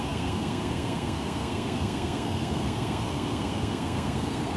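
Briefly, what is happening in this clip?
Water rushing steadily over a low stepped river weir.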